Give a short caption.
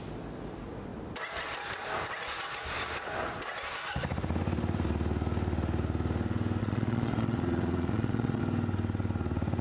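Benelli Imperiale 400's 374cc air-cooled single-cylinder engine being started.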